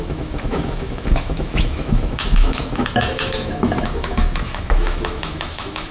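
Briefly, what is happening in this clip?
Homemade slime being stirred with a plastic spoon in a glass bowl and kneaded with fingers. It gives scattered sticky clicks and light taps, many in quick runs.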